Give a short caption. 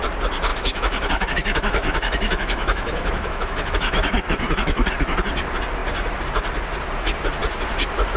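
A man's wordless sound-poetry vocalising.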